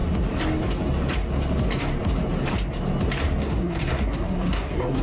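Four-die, four-blow cold heading machine running while making pipe rivets: a steady low hum with sharp metallic strikes repeating evenly, about two to three a second, as finished rivets drop into the metal bin.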